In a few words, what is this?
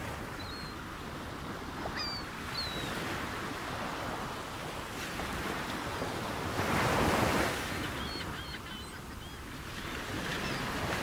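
waves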